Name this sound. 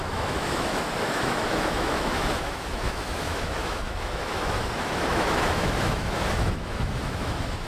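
ocean surf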